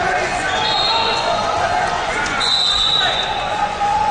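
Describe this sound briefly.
Busy wrestling tournament hall: many overlapping voices of coaches and spectators shouting and talking. Several short, shrill referee whistle blasts cut through, with occasional thuds of bodies hitting the mats.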